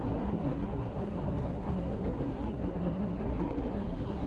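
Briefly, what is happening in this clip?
Spinning foam brushes of a Belanger Freestyler friction car wash scrubbing along the car's sides and windows under water spray, heard from inside the cabin as a steady, loud rushing noise.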